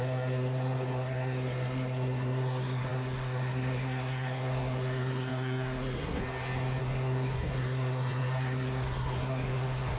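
Gas-powered leaf blower running steadily: a constant engine drone under a broad rush of air.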